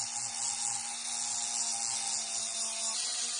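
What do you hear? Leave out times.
A small electric power tool runs with a steady hum while its head scrubs against a workpiece.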